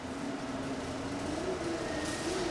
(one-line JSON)
{"title": "Library of Congress, Jefferson Bldg", "date": "2010-11-04 16:34:00", "description": "Taking the elevator from the basement tunnel to the main reading room in the Library of Congress - Jefferson Building.", "latitude": "38.89", "longitude": "-77.00", "altitude": "27", "timezone": "America/New_York"}